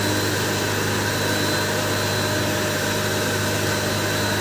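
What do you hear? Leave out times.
Sugar pulverizer mill and its electric motor running steadily while granulated sugar is fed in and ground to powder. It makes a loud, even machine drone with a strong low hum and a thin, steady high whine.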